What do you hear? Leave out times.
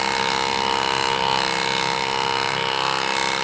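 Milwaukee M12 FID cordless impact driver hammering steadily on speed setting 3 as it drives a long 10 mm screw into a block of hard timber. It kicks in abruptly and stays noisy and even, under heavy load.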